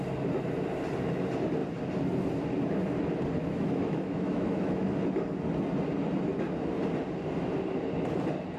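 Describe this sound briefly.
KiHa 54 diesel railcar running along single track, heard from inside the rear cab: a steady diesel engine drone with scattered clicks of the wheels over rail joints.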